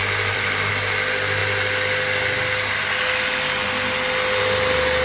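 Steady hiss with a low hum and one constant faint tone throughout, with no distinct cutting or motor sound standing out.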